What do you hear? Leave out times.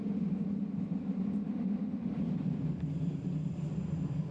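Passenger train running along the line, a steady loud rumble of wheels on rail heard from inside the carriage.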